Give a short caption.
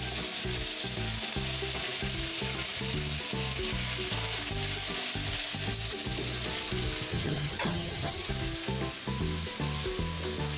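Chicken thighs sizzling as they fry in a pan. The sizzle is steady.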